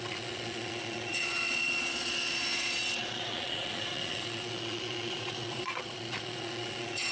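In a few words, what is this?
table saw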